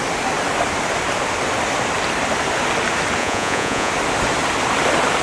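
Hogenakkal Falls pouring over rock ledges into churning whitewater, a steady rushing noise heard close to the water.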